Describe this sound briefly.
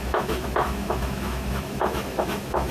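Chalk tapping and scraping on a blackboard as block capital letters are written.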